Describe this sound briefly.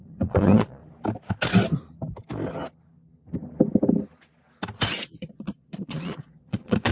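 A cordless DeWalt drill-driver run in short bursts, about nine in all, zipping out the case bolts of an NP242 transfer case.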